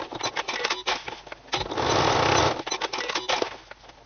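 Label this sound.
sewing machine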